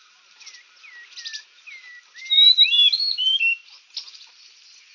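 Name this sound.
bird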